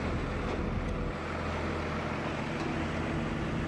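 Wooden river cargo boat's diesel engine running steadily as the boat pulls away from the bank, a low even thrum whose note shifts slightly about a second in.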